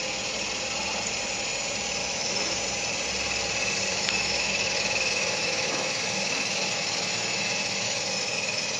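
Takamaz X12 CNC lathe rough-turning a metal workpiece in its G71 cycle: the spindle runs steadily while the tool cuts, with a steady high whine over the machine noise. The higher part of the sound drops away about eight and a half seconds in.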